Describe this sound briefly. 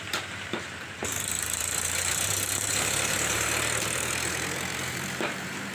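A heavy butcher's knife striking a wooden chopping block as chicken is cut.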